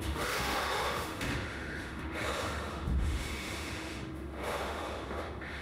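A man breathing hard from exertion, with heavy breaths about every two seconds.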